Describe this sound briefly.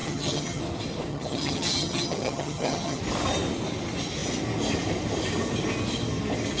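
Double-stack container cars of a freight train rolling steadily past: a continuous rumble with rapid clatter of steel wheels over the rails.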